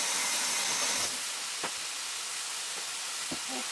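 Chicken strips sizzling steadily in a frying pan, with a kitchen tap running for about the first second as hands are rinsed, then shut off. A couple of faint clicks follow.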